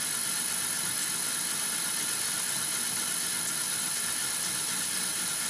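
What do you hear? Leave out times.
Chinese mini lathe running with its spindle at about 300 rpm, its motor and gear train humming steadily while a blue nano DCMT 070204 carbide insert turns a hard tool steel block.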